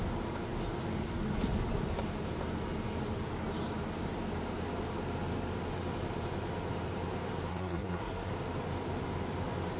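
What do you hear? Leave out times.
Steady engine and tyre hum heard from inside a car's cabin while driving at an even speed.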